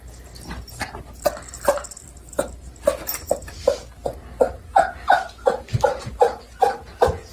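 Toy poodle at play with its toy: soft clicks, then a run of short squeaks that fall in pitch, about two or three a second. A louder rumbling noise comes in near the end.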